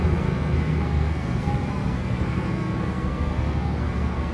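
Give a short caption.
Passenger ferry's engines running: a steady low drone, heard from inside the cabin.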